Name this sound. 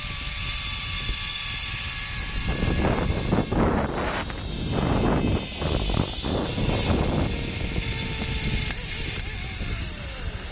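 zip line trolley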